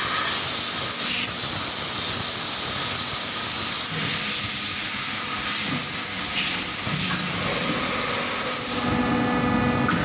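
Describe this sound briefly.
A 120-ton die casting machine hissing steadily and loudly.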